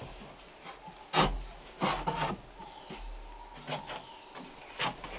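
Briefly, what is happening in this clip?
Irregular wooden knocks and clatter of boards being handled and set onto a wooden cabinet frame, with small clusters of bumps now and then.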